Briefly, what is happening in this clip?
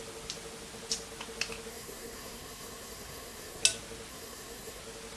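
Mukbang eating sounds.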